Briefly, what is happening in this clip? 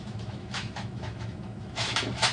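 A handful of short, sharp clicks and knocks.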